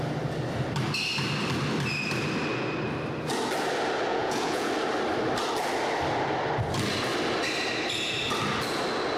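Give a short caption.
Squash rally on an indoor court: the ball repeatedly smacking off racquets and walls in sharp thuds, with short high squeaks of court shoes on the wooden floor.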